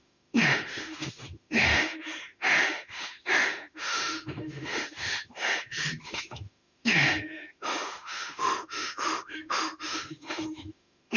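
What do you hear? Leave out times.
A man's heavy breathing and gasps from the exertion of a set of squats.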